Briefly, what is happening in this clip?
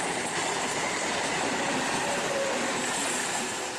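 An electric MEMU passenger train approaches and passes close by, its wheels running over the rails with a loud, dense rush of noise.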